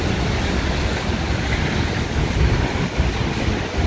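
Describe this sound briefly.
Street ambience at a tram stop: wind rumbling on the microphone over traffic noise.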